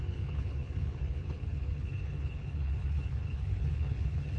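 Steady rush of air streaming over a glider's canopy in flight, heard from inside the cockpit as a dense low rumble, with a faint thin high tone running through it.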